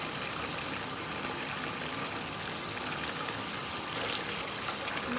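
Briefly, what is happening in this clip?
Bath tap running hard into a filling bathtub, water pouring into bubble-bath foam with a steady rush.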